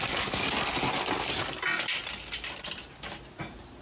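Handfuls of dry wood chips dropped onto charcoal in a grill, a light scattered clattering and clinking, loudest about two seconds in and fading after.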